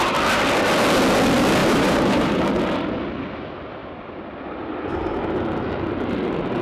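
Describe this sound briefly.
Jet engine noise from a Spanish Air Force F/A-18 Hornet's twin afterburning turbofans during a flying display.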